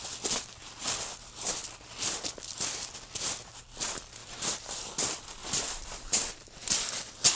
Cayeux-sur-Mer, France - Walking on the pebbles
Walking on the pebbles on a solitary shingle beach.
1 November 2017